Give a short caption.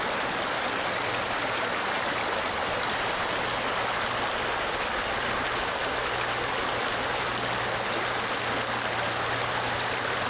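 Shallow stream rushing over rocks, a steady wash of running water.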